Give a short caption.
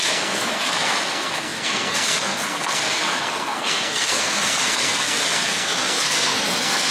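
PFM ZC1 vertical form-fill-seal bagging machine with a 10-head weigher running while it bags almonds. It makes steady mechanical noise.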